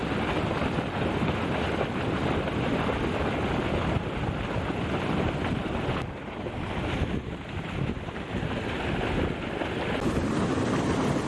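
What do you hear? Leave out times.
Wind buffeting the microphone over the steady rush of churning canal water, a loud, even noise with no distinct events.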